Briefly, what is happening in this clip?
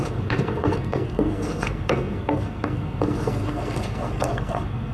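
Tomato puree hitting hot oil and ginger-garlic paste in a pan.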